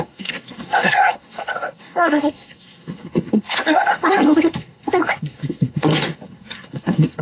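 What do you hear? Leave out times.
A person's voice in short, broken phrases, with many pauses.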